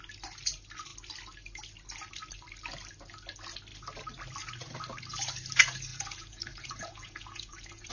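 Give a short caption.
Water running and splashing steadily.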